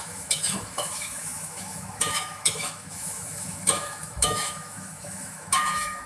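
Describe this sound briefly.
Metal spatula scraping and clinking against a metal wok while stir-frying chopped garlic, chillies and lemongrass in oil, each stroke ringing briefly.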